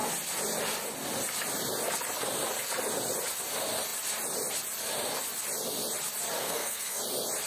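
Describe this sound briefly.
High-pressure washer jet spraying water in a steady hiss.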